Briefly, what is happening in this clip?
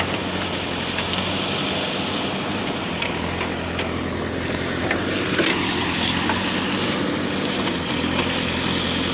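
Diesel engine of a JCB backhoe loader running steadily.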